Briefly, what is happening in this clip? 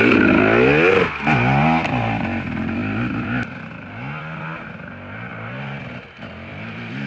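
Dirt bike engine revving up and down through the throttle on a tight trail, growing loud several times as the bike passes close and fading between passes.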